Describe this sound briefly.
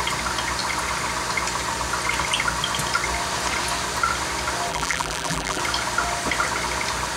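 Aquarium airline bubbling in a small tank: a steady stream of air bubbles rising and popping at the water surface, heard as continuous light bubbling with scattered small pops, over a steady low hum.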